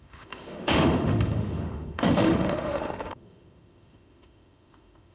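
Skateboard slapping down hard on a skate ramp twice, about a second and a half apart. Each hit trails off in a rumble for about a second, and the second cuts off suddenly.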